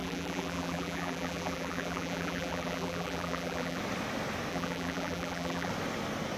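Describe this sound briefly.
Floodwater rushing in a fast, steady flow across paved ground, a continuous even wash of water noise with no breaks.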